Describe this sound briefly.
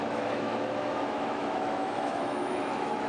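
Interior drone of a 2002 Orion V bus's Detroit Diesel Series 50 engine and Voith DIWA 864.3 automatic transmission under way.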